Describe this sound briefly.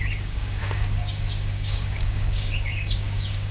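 Birds chirping in short scattered calls over a steady low hum.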